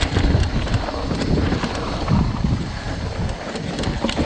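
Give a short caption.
Giant Reign SX 29 full-suspension mountain bike riding over a dirt and rock trail: tyres rolling and crunching on dirt and rock, frequent rattles and knocks from the bike over bumps, and wind buffeting the camera's microphone.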